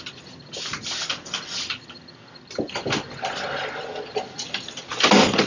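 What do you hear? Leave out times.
A door opening and a person coming into a small room: scuffling and rustling.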